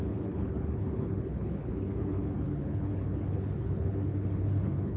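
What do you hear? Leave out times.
Spray booth ventilation fans running with a steady, loud mechanical hum.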